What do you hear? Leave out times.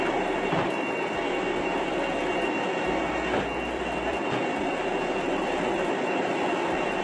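Steady loud drone of aircraft turbine machinery with a thin high whine, heard inside an aircraft's cargo hold.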